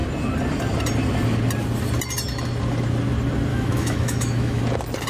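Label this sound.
hum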